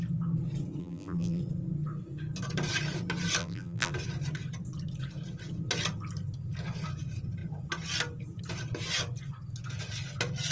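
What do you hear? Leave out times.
A metal skimmer and wire strainer clinking and scraping against a steel pot as onion crackers are stirred and scooped out of hot frying oil, with a steady low hum underneath.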